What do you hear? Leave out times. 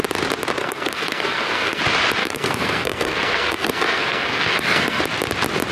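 Aerial display fireworks going off without pause: shells bursting and dense crackling stars, with many sharp bangs.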